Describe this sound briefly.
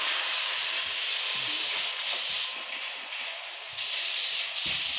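Gravity-feed spray gun hissing as compressed air sprays finish onto a wooden armchair.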